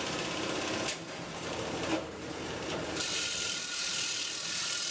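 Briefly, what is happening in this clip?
Pedestal grinding wheel grinding the ends of a bundle of steel wire rods, a loud steady grinding that eases off briefly a few times as the bundle is shifted on the wheel.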